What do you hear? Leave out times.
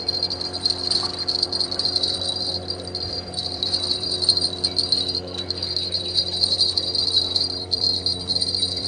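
Crickets chirping in a continuous high, fast-pulsing chorus, with a low steady hum underneath.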